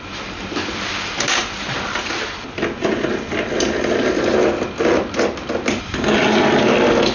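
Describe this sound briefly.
Hand-sanding a flat steel knife blade.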